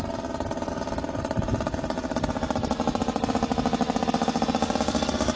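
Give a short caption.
Paramotor engine and propeller droning as the powered paraglider flies past close overhead.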